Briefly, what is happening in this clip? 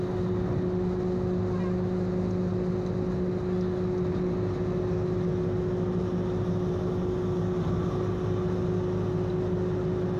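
Road noise heard from inside a moving vehicle: a steady engine drone with tyre and wind noise.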